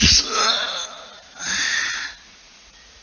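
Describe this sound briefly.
A man's breathy chuckle into a close microphone, quick pulses that fade away.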